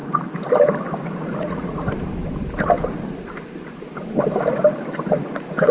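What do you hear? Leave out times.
Muffled water noise picked up by a camera held underwater just below the surface: steady sloshing and swirling.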